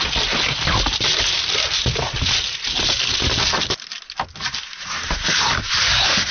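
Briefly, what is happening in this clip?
Window covers being handled and fitted into a van's windows: rustling and rubbing with scattered knocks.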